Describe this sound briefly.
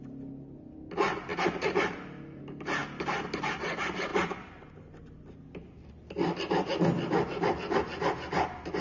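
Steel hand file rasping across a 16k gold ring in quick back-and-forth strokes.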